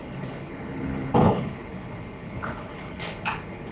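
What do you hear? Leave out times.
A spoon clinks and knocks against a cooking pot in a series of separate taps.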